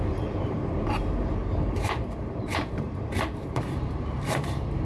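Kitchen knife cutting an onion on a chopping board: a few sharp, irregular knocks of the blade through the onion onto the board, over a low steady hum.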